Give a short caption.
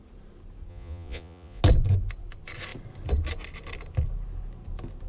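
Metal hardware handled while a steering wheel is bolted onto its hub: bolts and long threaded spacer nuts clinking and rattling, with irregular sharp clicks and dull knocks.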